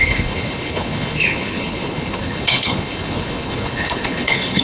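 A sharp metal clink about halfway through, then a few lighter clicks near the end, as a steel toolholder and wrench are handled and fitted at a metal shaper's tool head. Faint bird chirps in the background.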